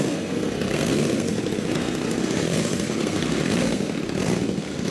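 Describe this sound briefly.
RCGF 55 two-stroke gasoline engine of a giant-scale RC aerobatic plane, revving up and down over and over as the throttle is worked while the plane taxis on grass.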